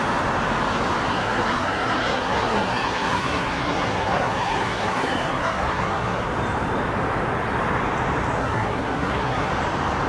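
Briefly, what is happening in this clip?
Horn of a distant, approaching CSX GE AC4400CW freight locomotive, two long blasts.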